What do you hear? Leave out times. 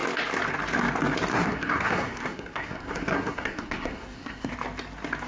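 Toilet flushing.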